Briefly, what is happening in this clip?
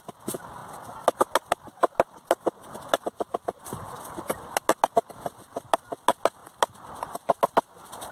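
Firewood being broken and handled.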